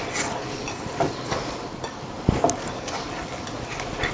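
Wire whisk stirring thick chocolate cookie dough in a glass bowl, with faint irregular clicks and scrapes of the wires against the glass.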